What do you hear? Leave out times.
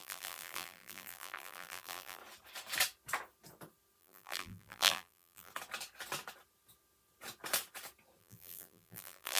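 Small plastic diamond-painting tools clicking and rattling while they are packed into a fabric toolkit pouch, with the pouch rustling.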